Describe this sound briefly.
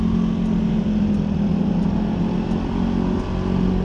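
Motorcycle engine running at a steady cruise on the move, with wind rushing past.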